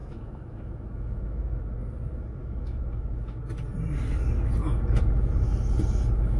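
Ford Bronco's engine and drivetrain rumbling low and steady from inside the cabin while crawling along a rocky off-road trail, growing louder about three and a half seconds in.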